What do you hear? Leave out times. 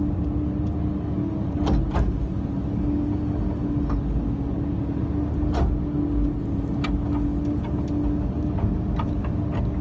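Kobelco excavator running steadily under load, heard from inside the cab, as the bucket digs out stumps and roots.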